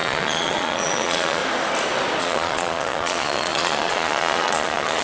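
Table tennis balls clicking off bats and tables during rallies on more than one table, over a steady haze of hall noise.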